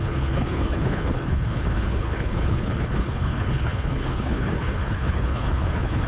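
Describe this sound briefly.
Steady wind rush on the microphone over the drone of a motorcycle riding at road speed on a wet road, unbroken throughout.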